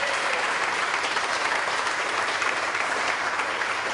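A room of people clapping and applauding, the applause slowly dying away toward the end.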